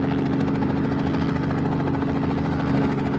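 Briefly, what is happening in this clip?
Multirotor camera drone's propellers whirring steadily at close range.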